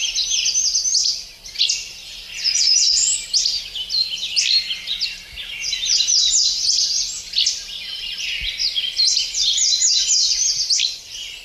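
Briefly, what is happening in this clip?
Forest birds singing.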